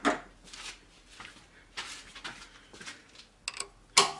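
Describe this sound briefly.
Scattered metallic clanks and knocks of hand tools being handled and fitted onto a tight engine-mount nut.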